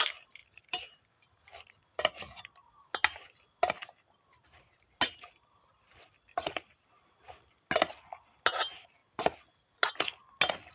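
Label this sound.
spoon and pot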